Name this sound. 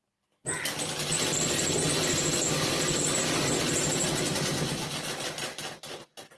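sewing machine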